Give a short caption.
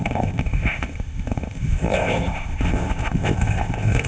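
Underwater speargun shot heard through a diving camera: a sharp snap and scattered clicks over a constant low rumble of water noise.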